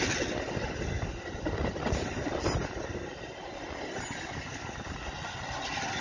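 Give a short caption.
Metra commuter train of bilevel gallery cars passing close at speed.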